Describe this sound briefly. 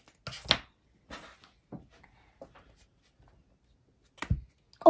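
Kinetic sand being scooped and packed into a plastic cupcake mould.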